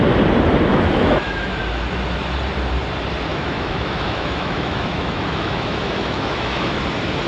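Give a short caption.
Jet noise of Airbus A380 airliners on final approach and touchdown: the steady rush of their four turbofan engines.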